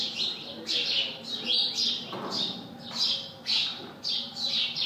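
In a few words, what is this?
sparrow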